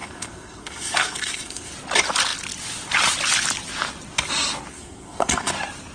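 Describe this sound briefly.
Steel ice chisel chipping out a refrozen ice hole.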